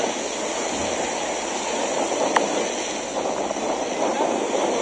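Steady beach ambience: an even wash of surf and wind noise, with one short sharp click about two and a half seconds in.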